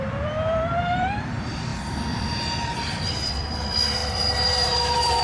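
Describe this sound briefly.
Twin electric ducted fans of a Freewing Su-35S radio-controlled jet model.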